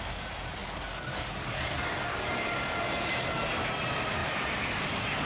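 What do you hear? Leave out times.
Jet engines of a Lion Air twin-engine widebody airliner running loud as it speeds along the runway.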